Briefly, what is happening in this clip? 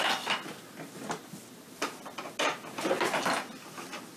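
Scattered light clicks, knocks and clatter of a plastic toy kitchen and play dishes being handled.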